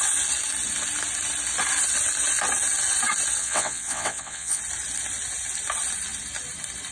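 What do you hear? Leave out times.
Food sizzling in a hot frying pan.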